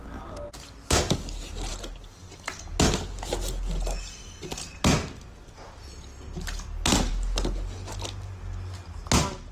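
Partly filled plastic water bottle thudding onto a wooden floor as it is flipped, five sharp hits about two seconds apart.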